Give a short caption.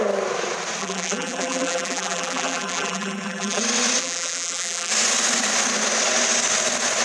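Lamborghini Aventador's V12 engine revving and accelerating away, its pitch rising and falling several times, with three louder surges of exhaust noise.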